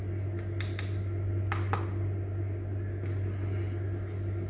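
A steady low hum throughout, with a few short, sharp clicks scattered through the first three seconds, two of them close together a little under two seconds in. The clicks fit small tactile push-button switches being pressed by hand.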